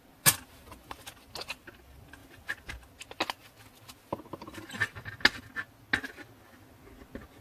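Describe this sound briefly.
Sharp metallic clicks and taps as the soft-soldered pendant and soldering iron are handled against a metal tray.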